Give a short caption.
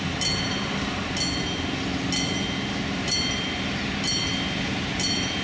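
Siemens Vectron electric locomotive approaching slowly.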